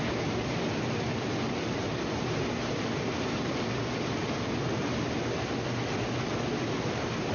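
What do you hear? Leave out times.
Flood-swollen muddy river rushing steadily in a fast, churning current.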